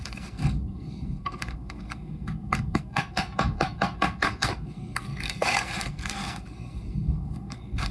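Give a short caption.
Ground coffee being scooped and stirred with a plastic coffee scoop in a plastic container: soft scraping and small clicks.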